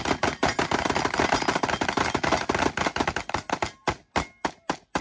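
Several rifles fired rapidly at once: a dense, overlapping string of gunshots for about four seconds, thinning to a handful of spaced single shots near the end.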